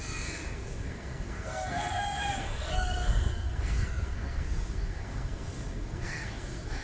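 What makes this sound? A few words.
crow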